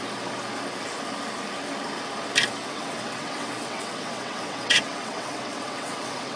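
The DVD-drive stepper motors of a homemade laser engraver running steadily as they move the laser along its path. Two brief, sharp, high-pitched buzzes stand out, one a little under two and a half seconds in and another about two seconds later.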